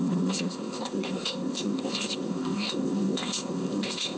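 Metal spoons clicking and scraping against each other and a metal mixing bowl as shrimp quenelle paste is shaped between two spoons: light, irregular clicks over a steady low hum.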